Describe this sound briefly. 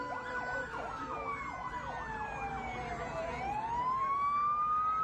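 Emergency vehicle sirens sounding.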